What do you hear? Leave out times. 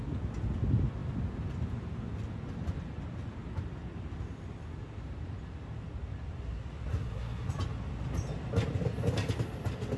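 NJ Transit bilevel commuter coaches rolling past close by: a steady rumble of wheels on rail.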